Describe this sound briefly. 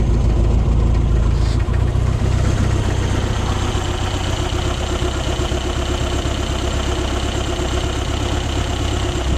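A 2-liter Volvo four-cylinder marine engine, already a little warmed up, catches at once from the key and idles steadily.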